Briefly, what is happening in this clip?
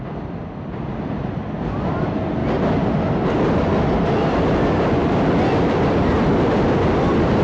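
7 train passing overhead on the elevated steel viaduct.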